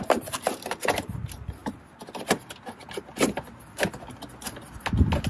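A cover being handled and fitted back into place: a string of irregular clicks and knocks.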